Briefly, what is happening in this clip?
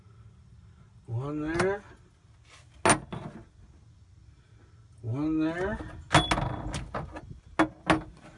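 Metal flat washers clicking and clinking as they are handled and set down over the mounting holes in a cargo box floor.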